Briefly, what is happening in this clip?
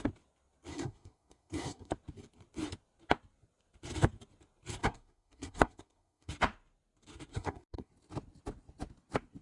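A large knife chopping cabbage on a wooden chopping board.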